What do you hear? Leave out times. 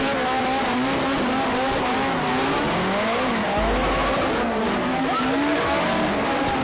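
Car engine revving up and down over and over while a car drifts on tarmac, with tyres squealing and skidding.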